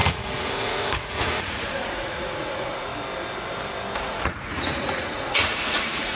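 A basketball bouncing a few times on a gym's hardwood floor, then a hard bounce as the ball is thrown up for a self-alley-oop, and about a second later a dunk: the ball slams through and the metal rim clangs and rings. A steady hum underlies it all.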